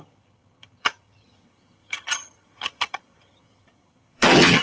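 A few short clicks, then a single scoped rifle shot about four and a half seconds in, very loud and trailing off in a long echo.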